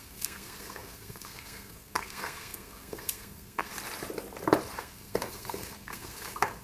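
Bare hand mixing raw chicken pieces with curry seasoning, making irregular soft wet squelches and slaps, the loudest about four and a half seconds in.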